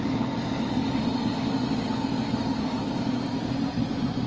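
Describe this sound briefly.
Hand-built 7.25-inch-gauge live-steam locomotive running with its driving wheels turning on the rollers of its display stand. It makes a loud, steady rushing noise that starts suddenly.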